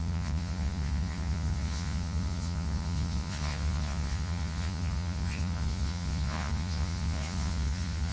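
Breaded channel catfish pieces frying in hot oil: a steady sizzle with scattered small crackles, over a steady low hum.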